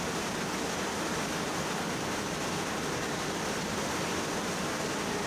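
Steady, even background noise in a gymnasium, unchanging throughout, with no distinct knocks, shouts or whistles.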